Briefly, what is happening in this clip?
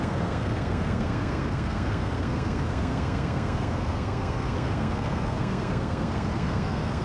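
Steady rush of wind and engine noise from a Flight Design CTLS light sport aircraft in level flight, its Rotax 912 flat-four engine and propeller under the wind buffeting a camera mounted outside on the wing.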